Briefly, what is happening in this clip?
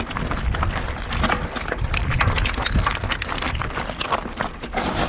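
Mountain bike rolling over a rocky trail: tyres crunching on loose stones, and the frame and chain rattling with a dense, irregular clatter over a low rumble.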